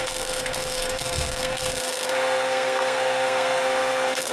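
Wire-feed (MIG) welder arc crackling and sizzling steadily while a bead is laid on a steel exhaust downpipe, over a steady hum.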